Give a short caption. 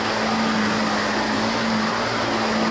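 Shark upright vacuum cleaner running, pushed back and forth over carpet: a steady motor hum with airflow noise.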